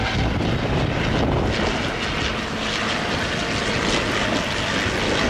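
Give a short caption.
Fairchild Metroliner's twin Garrett TPE331 turboprop engines and propellers running steadily as the airliner descends on final approach and flares for landing.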